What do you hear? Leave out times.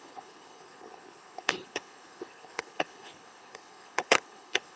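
Computer mouse clicking: about ten short, sharp clicks, some in quick pairs, over a faint steady hiss.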